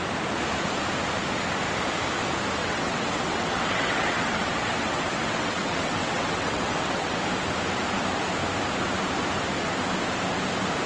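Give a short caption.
Rain falling steadily, an even hiss that holds without letup.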